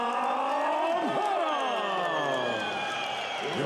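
Ring announcer drawing out a fighter's name in one long call, its pitch sliding slowly down over about three and a half seconds, with crowd noise beneath.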